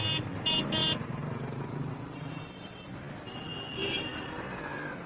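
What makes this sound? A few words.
vehicle horn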